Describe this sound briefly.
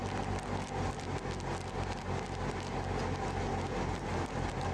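Fiat 480 tractor's diesel engine running steadily while powering a wheat thresher.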